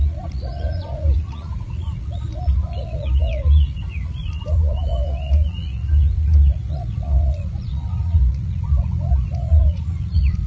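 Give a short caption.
A decoy bird calling over and over in short, low cooing phrases, with smaller birds chirping higher up. Wind rumbles and buffets on the microphone underneath.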